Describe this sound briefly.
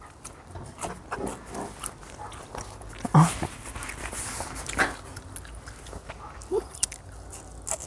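A small dog whimpering in a few brief cries, begging for food, over close eating and chewing sounds.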